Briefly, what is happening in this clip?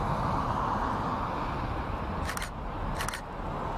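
Jet engine noise from a British Airways Airbus airliner that has just passed low overhead on final approach: a steady rushing rumble.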